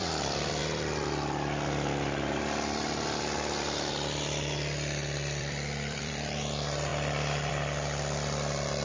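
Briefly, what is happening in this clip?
Farmtrac 6055 tractor's diesel engine running hard under heavy load, dragging two disc harrows as its rear wheels dig into loose soil and the front lifts. The engine note holds steady.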